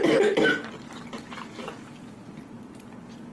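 A woman coughing several times in quick succession, over in about a second.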